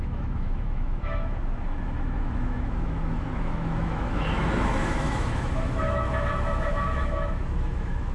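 Town street traffic heard from a moving car: steady engine and road rumble, a short horn toot about a second in, a rush of noise as a large tanker truck passes close about halfway through, and a longer horn honk lasting over a second near the end.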